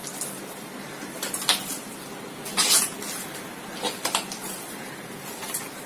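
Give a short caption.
Oiled bread dough being stretched and folded by hand on a worktop: irregular soft squelches and slaps.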